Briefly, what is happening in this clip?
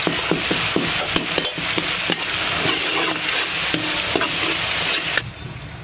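Chopped tomatoes and bell pepper sizzling as they fry in a large metal pot, with a metal slotted spoon clicking and scraping against the pot as it is stirred.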